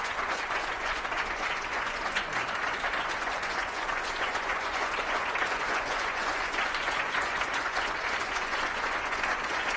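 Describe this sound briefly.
Audience applauding, a steady wash of clapping that holds throughout.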